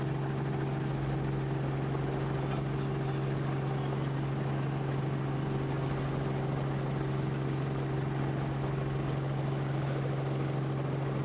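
Light helicopter's engine and rotor running steadily, heard from inside the cockpit as a constant deep hum over a wash of noise, during a low approach to land.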